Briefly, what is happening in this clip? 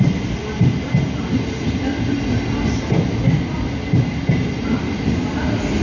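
Thameslink Class 700 electric train rolling slowly past along the platform, its wheels thumping irregularly over the rail joints above a steady rumble.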